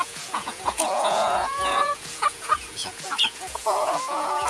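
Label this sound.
chicken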